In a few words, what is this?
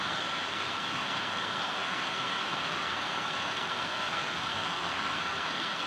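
background hiss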